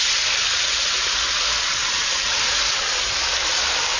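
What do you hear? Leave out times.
Patwah fish frying in hot oil in a cast-iron karahi: a steady sizzle of vigorously bubbling oil.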